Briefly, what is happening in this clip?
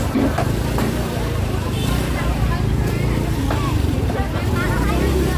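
Street market ambience: a steady low rumble of traffic under scattered voices of vendors and shoppers, with a few sharp knocks.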